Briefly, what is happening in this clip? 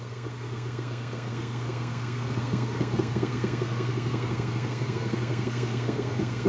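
A steady low hum of background noise.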